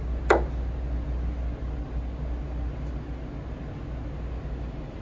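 A steady low background rumble, with one short sharp sound about half a second in that drops quickly in pitch.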